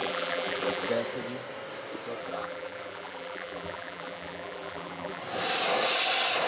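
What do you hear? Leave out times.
Stihl SE 33 wet/dry vacuum's 1400-watt motor running with a steady whine and a loud rush of air, the hose fitted to its blower port.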